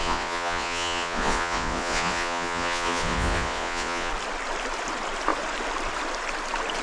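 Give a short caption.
Shallow, rocky mountain stream running steadily over stones.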